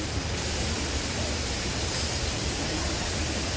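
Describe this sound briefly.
Egg-dipped bread frying in hot oil in a pan on a portable gas stove.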